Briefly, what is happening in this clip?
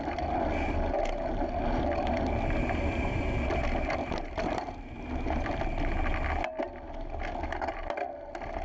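Mountain bike running fast down a dirt trail.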